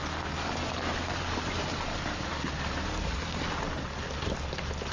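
Off-road vehicle driving over a rough desert track: a steady low engine drone under an even rush of tyre and wind noise, with scattered small clicks and knocks.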